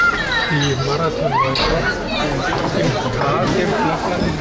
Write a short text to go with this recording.
vernissagepublikum auf der altitude 08 der Kunsthochschule für Medien (KHM), soundmap nrw: social ambiences/ listen to the people - in & outdoor nearfield recordings